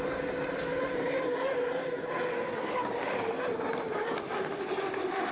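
Unlimited hydroplane racing at speed across the water: a steady, high engine note over a rush of noise, falling a little in pitch in the second half as the boat runs past.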